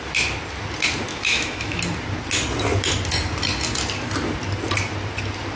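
Metal spoons clinking and scraping against ceramic bowls of fruit salad while people eat: irregular sharp clinks, several a second at times.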